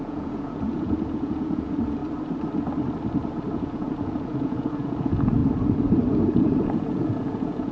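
Steady low underwater rumble, picked up through the camera's housing, swelling for a couple of seconds about five seconds in.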